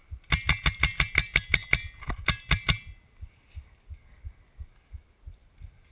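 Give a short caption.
Paintball marker firing rapidly at close range.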